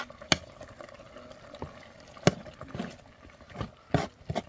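Metal spoon stirring a pot of liquid, clinking against the pot's side in a handful of sharp, irregular knocks.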